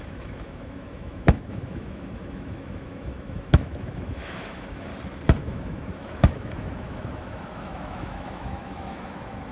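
Aerial firework shells bursting: five sharp bangs, one to three seconds apart, over a steady low background rumble.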